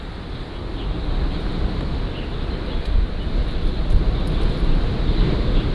午沙村, Beigan Township - Small port
Small port, Small village, Sound of the waves, Birdsong
福建省 (Fujian), Mainland - Taiwan Border, 13 October 2014